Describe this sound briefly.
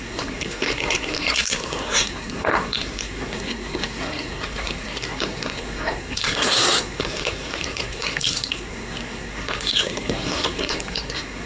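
Close-up eating sounds of a man chewing and biting chicken curry and chicken pieces, in many short wet clicks.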